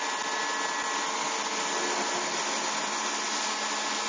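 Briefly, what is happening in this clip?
CNC key-milling machine running, its twin high-speed spindles giving a loud, steady whine of several held tones over a hiss.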